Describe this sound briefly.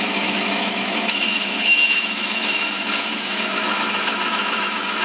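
Power saws cutting a thin strip of hardwood-free light wood in turn: a sliding mitre saw makes a short cut and its blade winds down in a falling whine.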